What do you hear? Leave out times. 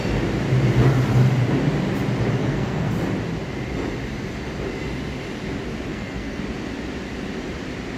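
New York City subway 2 train pulling into an underground station.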